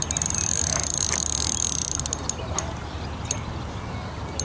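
A fishing reel's ratchet clicking fast for about two seconds, then a few single clicks, while a hooked carp is being played.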